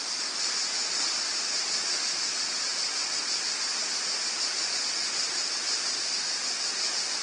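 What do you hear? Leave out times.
A shallow brook rushing steadily over small rocky cascades and riffles, a constant splashing rush of water.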